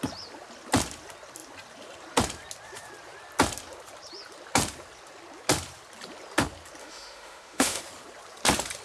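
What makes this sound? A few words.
rain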